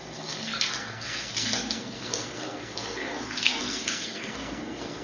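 Water running from a tap into a bathroom sink, splashing unevenly.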